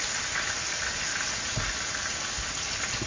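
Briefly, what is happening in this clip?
Flour-coated fish pieces sizzling steadily in hot oil in a frying pan, with a few light taps.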